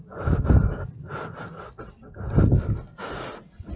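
A man breathing hard close to the microphone, with two heavy breaths about half a second and two and a half seconds in.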